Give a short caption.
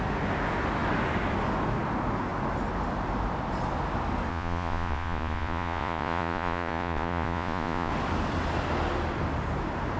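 City road traffic: a steady rush of passing cars and buses, swelling a couple of times as vehicles go by.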